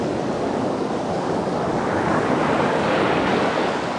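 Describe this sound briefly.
Heavy ocean swell breaking and rushing in white water over black volcanic rocks.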